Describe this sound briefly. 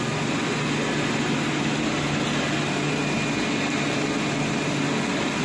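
Steady whir and hum of a PET bottle recycling line running: electric motors driving screw and belt conveyors.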